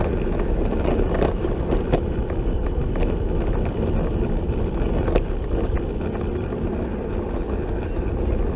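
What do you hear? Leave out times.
Recumbent trike rolling along a paved bike path: a steady rumble of tyres and rushing air on the camera microphone, with scattered clicks and rattles from the trike.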